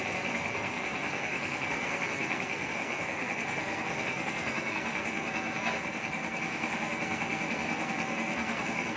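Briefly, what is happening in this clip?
Small rice mill running steadily, its engine and milling machinery making an even mechanical drone with a constant hiss as milled rice pours through the chutes.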